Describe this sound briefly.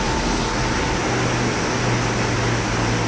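Steady background hum and even hiss, like a running fan or air conditioner.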